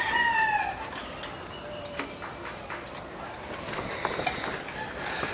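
A rooster crowing: a crow trails off with a falling end in the first second, and another begins near the end. A few faint clicks and knocks fall in between.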